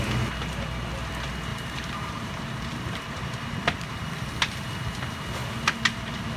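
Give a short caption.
Fireground noise: the steady rumble of fire engines running at a burning house.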